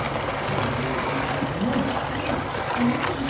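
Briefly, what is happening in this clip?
Model train running on its track: the small electric motor of a model steam locomotive hums steadily as the locomotive and its wagons roll along the rails.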